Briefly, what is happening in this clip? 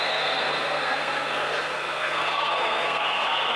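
Echoing indoor sports-hall ambience during a futsal match: a jumble of players' and spectators' voices calling out, with a ball bouncing on the hard court.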